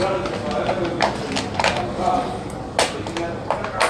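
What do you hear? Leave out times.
Scattered clicks and knocks of a wrench and plastic housing parts as the top cover of a Stihl MS 660 chainsaw is unfastened and lifted off.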